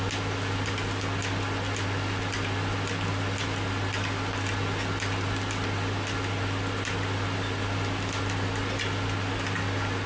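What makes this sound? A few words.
screw handling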